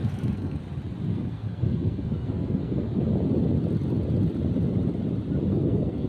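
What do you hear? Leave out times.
Wind buffeting the phone's microphone: a loud, uneven low rumble, with the wash of breaking surf beneath it.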